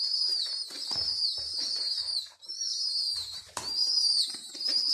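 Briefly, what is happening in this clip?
Homing pigeon squab begging while being hand-fed.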